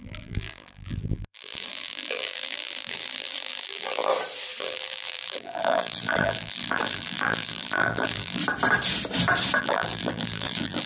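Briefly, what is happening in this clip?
Sliced onions sizzling in hot oil in a steel kadhai, stirred and scraped with a steel ladle: an even hiss with occasional knocks.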